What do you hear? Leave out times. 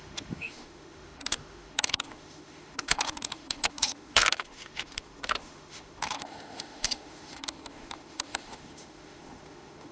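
Metal parts of an 1870 Maxfield Agenoria sewing machine being handled and adjusted: irregular clicks, taps and short metallic rattles, with a faint steady hum underneath.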